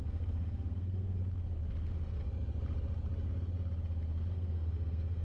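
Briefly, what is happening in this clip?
Side-by-side UTV engine running under load, heard from on board as it drives a rough creek-bed trail.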